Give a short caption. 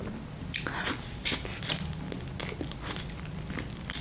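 Close-miked mouth sounds of a person biting and chewing food.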